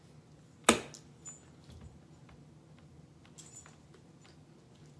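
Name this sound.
eating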